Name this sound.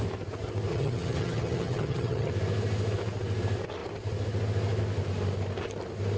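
motorboat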